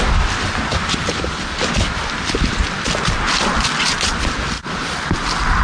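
A hiker's footsteps on a dirt trail strewn with dry fallen leaves: a series of short footfalls, about two to three a second, with a brief lull about four and a half seconds in.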